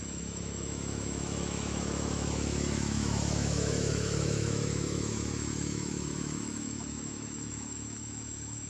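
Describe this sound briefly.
A motor vehicle passing by.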